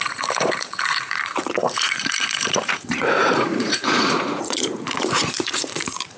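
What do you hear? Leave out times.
Close-miked eating: repeated crunchy bites and chewing of crisp food, full of sharp crackles.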